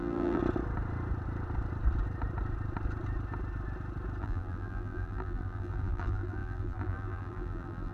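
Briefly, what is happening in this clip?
125cc pit bike's single-cylinder four-stroke engine running as the bike rides along a loose gravel dirt track, with the tyres clattering over stones and wind rumbling on the microphone.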